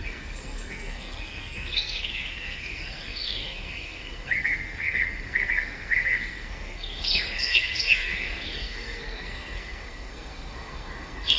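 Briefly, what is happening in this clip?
Songbirds singing in a forest.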